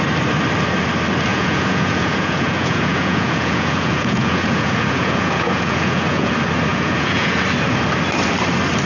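Van fully engulfed in flames, burning with a steady rushing noise and a few short pops, about four, five and a half and eight seconds in.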